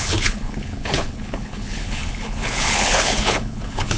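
Paper rustling and sliding as white paper record sleeves holding vinyl LPs are handled and drawn out of the album's cardboard packaging, with a few light knocks of card against card.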